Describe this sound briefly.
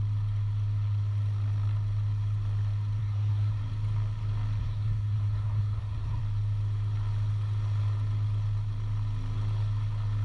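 Beriev Be-103's twin piston engines idling steadily, a loud even drone with a strong low hum.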